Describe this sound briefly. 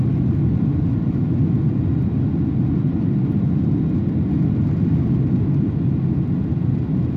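Jetliner's turbofan engines at takeoff thrust, heard from inside the cabin: a loud, steady, deep rumble through the takeoff roll and climb-out.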